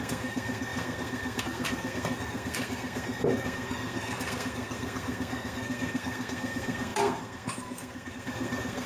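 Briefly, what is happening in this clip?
An engine running steadily throughout.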